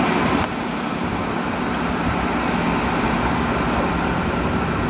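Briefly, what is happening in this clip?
Class 166 Turbo diesel multiple units running, with underfloor diesel engines and wheel-on-rail noise.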